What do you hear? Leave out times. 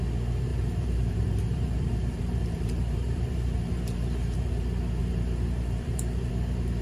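Steady low hum from a running motor or appliance.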